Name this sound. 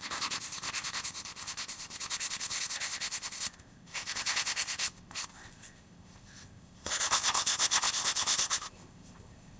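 nail file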